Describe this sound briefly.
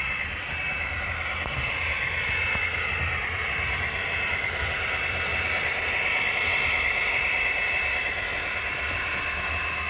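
HO-scale model diesel locomotive running on the layout, its motor whine sliding up and down in pitch over a low hum, with an occasional faint click.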